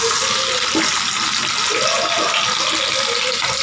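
Potato and pumpkin strips sizzling steadily in hot mustard oil in a wok, with a few light knocks of a wooden spatula against the pan as the fried pieces are lifted out.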